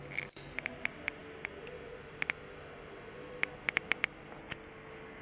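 About fourteen short, sharp clicks at irregular intervals, bunched around one second and three and a half seconds in, over a steady low room hum.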